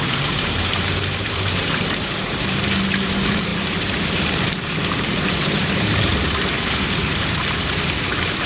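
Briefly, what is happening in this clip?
Small stone garden waterfall spilling steadily into a pond, a continuous splashing rush of water.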